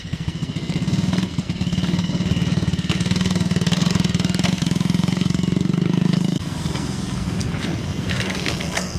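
Mini dirt bike engine pulling away in first gear, running harder and louder for several seconds, then dropping back suddenly about six and a half seconds in.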